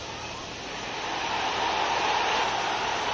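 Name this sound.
crowd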